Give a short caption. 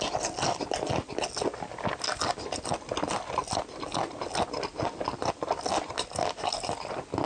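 Close-miked eating of a crispy fried chicken drumstick dipped in cheese sauce: dense crunching of the fried crust, biting and chewing.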